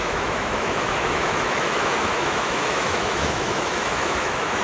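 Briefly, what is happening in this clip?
Ocean surf breaking and washing up a sandy beach.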